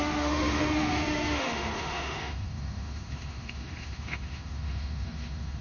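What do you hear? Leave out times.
Small electric motors of radio-controlled model construction vehicles whining steadily.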